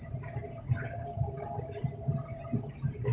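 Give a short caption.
Heavy diesel equipment running with a steady low rumble and a whine that comes and goes, while scrap truck-cab metal gives about five sharp clanks.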